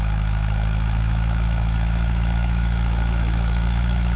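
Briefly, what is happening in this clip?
Diesel tractor engines running steadily under load while a tractor and its paddy-laden trolley are pulled out of deep mud.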